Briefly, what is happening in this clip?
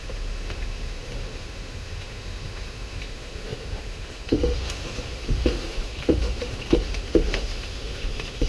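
Prawns, onion and garlic sizzling in hot oil in a wok.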